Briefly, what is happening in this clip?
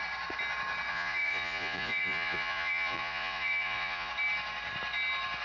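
Toy model freight train running on plastic track.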